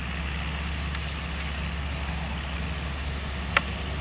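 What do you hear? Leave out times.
John Deere 6920S tractor's six-cylinder diesel engine running steadily under load while pulling front- and rear-mounted ploughs through grassland, a low steady drone.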